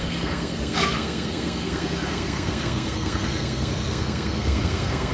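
Steady mechanical drone of running machinery, with a short knock about a second in.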